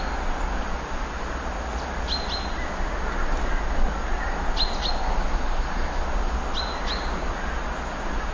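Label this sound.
bird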